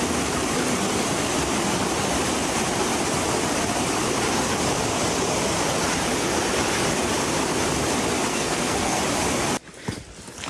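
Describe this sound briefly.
Loud, steady rush of falling water, like a cascade close to the microphone.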